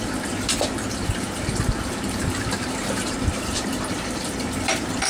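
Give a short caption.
Aquarium filter trickling water steadily, with about five short sharp clicks scattered through it.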